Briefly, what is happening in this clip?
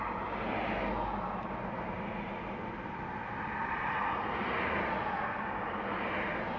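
Road traffic passing on a bypass: a steady rush that swells as each vehicle goes by, over a low, steady engine hum.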